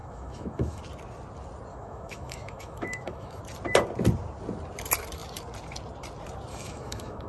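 Toyota Camry key fob handled with light clicks and jingles, then the car's outside door handle pulled, giving a cluster of knocks and clacks about four seconds in and one more click about a second later.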